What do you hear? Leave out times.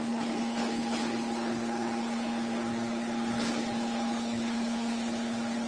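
Hydraulic drive of a metal-chip scrap baler running under load, a steady hum with a higher whine, as the ram pushes the plate up through the compression chamber.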